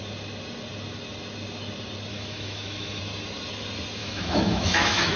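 A steady low hum. About four and a half seconds in, louder handling noise takes over, with a sharp knock near the five-second mark.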